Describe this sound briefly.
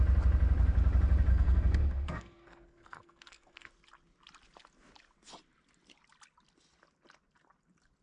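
ODES 650 ATV engine idling steadily.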